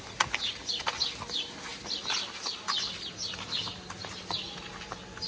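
Small birds chirping in a rapid series of short falling chirps, with the scattered clicks of footsteps on pavement.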